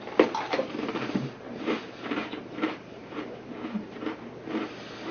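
Two people crunching and chewing Pringles potato chips: an irregular run of crisp crunches, about two a second.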